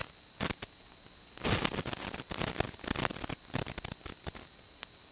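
Irregular crackling bursts on a motorcycle ride recording, clustered from about one and a half to four and a half seconds in, over a steady hiss with a thin high whine. The uploader puts the bad audio down to a GP10 audio unit that needed a firmware update.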